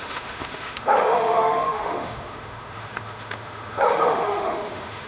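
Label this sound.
dog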